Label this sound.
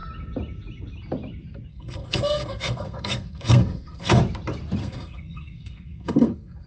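rooster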